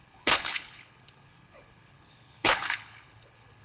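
Two shots from a paintball marker chronographed at about 425 fps, roughly two seconds apart. Each is a sharp crack with a quick second smack right after it as the paintball bursts against the mask's lens.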